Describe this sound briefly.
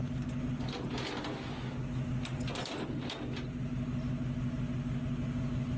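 A vehicle engine running with a steady low hum that dips and shifts a few times.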